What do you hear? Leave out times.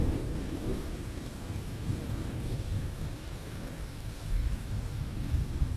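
Thunderstorm.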